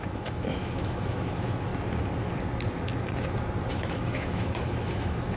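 A metal spoon scraping and clicking against a cardboard pie tray while scooping chocolate cream pie, with a handful of sharp clicks and faint crackling. A steady low hum underlies it.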